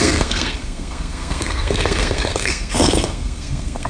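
Tea being sipped and slurped from small tasting cups: an airy slurp at the start, small mouth clicks, and another short breathy sound about three seconds in.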